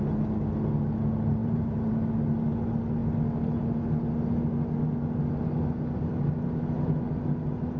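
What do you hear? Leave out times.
Volvo B10BLE single-deck bus heard from inside the saloon, its engine running at a steady note under way.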